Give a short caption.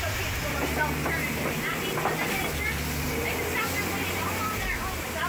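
Safari ride truck's engine running with a steady low drone as the vehicle drives along, its note dipping and picking up again a few times.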